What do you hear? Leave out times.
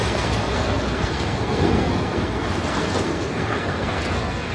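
Freight train of tank wagons rolling steadily past on the rails, with a continuous wheel-and-rail rumble.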